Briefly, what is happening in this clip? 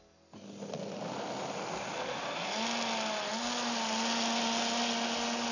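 Countertop blender puréeing cooked celery and potato with vegetable broth into a thick soup.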